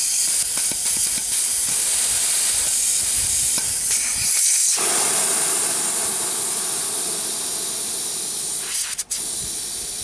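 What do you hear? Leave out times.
Pressurised nitrogen holding charge hissing out of a new refrigeration compressor's opened service port.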